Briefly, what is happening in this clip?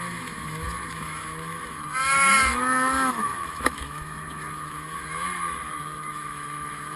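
Snowmobile engine revving up and down while ploughing through deep powder.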